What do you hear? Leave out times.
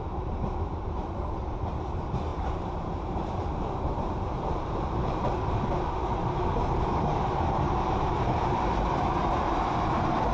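MBTA Red Line rapid-transit train running on the rails: the rumble fades as one train pulls away.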